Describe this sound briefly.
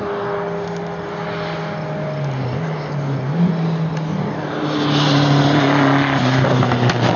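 Touring race cars' engines passing on the circuit, their notes rising and falling as they accelerate, shift and slow for the corner, one car's sound overlapping the next.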